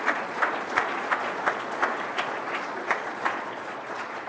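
Audience applauding at the end of a talk, with a few sharp nearby claps standing out from the general clapping. The applause dies away near the end.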